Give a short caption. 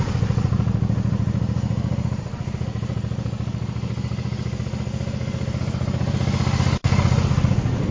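Suzuki V-Strom 650's V-twin engine running at low speed.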